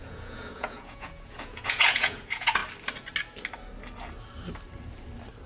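A knife sawing through a piece of cooked steak on a plate, with scraping and sharp clinks of the knife and fork against the plate, loudest about one and a half to three and a half seconds in.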